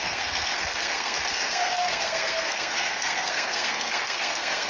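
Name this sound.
audience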